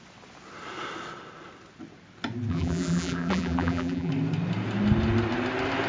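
Restored Emerson 27646 oscillating desk fan switched on with a click nearly two and a half seconds in; its motor hum rises steadily in pitch as the brass blades spin up, with a growing rush of air.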